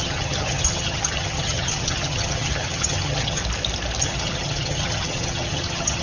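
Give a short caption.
A steady rushing noise with a strong low rumble, with faint short high chirps scattered through it.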